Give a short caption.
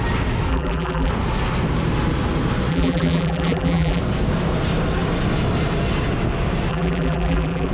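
Steady wind and road noise from a moving motorbike.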